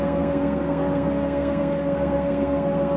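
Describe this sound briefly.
Volvo B7RLE bus with its ZF automatic gearbox, heard from inside the passenger saloon while under way: a steady engine and drivetrain drone.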